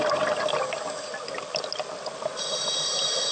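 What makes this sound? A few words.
scuba regulator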